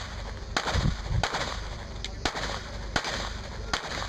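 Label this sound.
pistol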